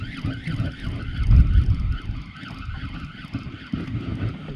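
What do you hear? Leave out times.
Spinning reel being cranked.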